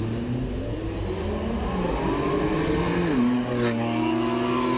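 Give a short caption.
BMW M4's twin-turbo straight-six accelerating hard from a launch.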